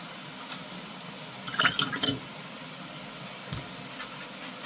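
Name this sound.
glass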